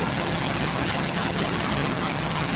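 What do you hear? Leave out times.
Highland river flowing, a steady, unbroken rush of running water.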